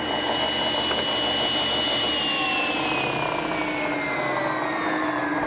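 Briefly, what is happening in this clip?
Table saw with its blade tilted to 45 degrees, making a long bevel rip cut through a red oak board.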